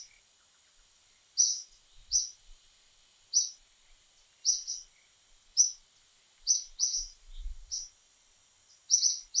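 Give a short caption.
A bird calling over and over with short high chirps, often two or three in quick succession, over a faint steady high-pitched tone.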